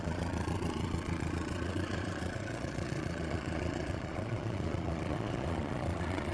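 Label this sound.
freight train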